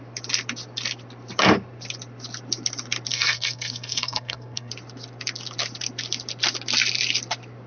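A trading-card pack being snipped open with scissors, then its wrapper crinkling and crackling in the hands in quick rustles as the cards are pulled out. A single sharp click about one and a half seconds in is the loudest sound.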